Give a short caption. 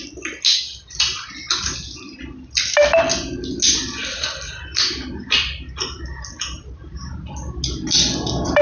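Close-up mouth sounds of eating rice and chicken curry by hand: a run of wet smacking and chewing clicks, with the squish of fingers mixing rice.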